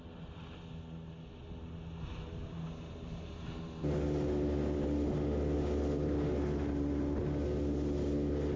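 Outboard motor of an aluminium tinny running steadily at speed, moderate at first, then much louder and closer from a little under halfway. It cuts off suddenly near the end, leaving wind buffeting the microphone.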